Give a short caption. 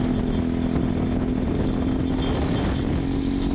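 Racing kart engine running hard at speed.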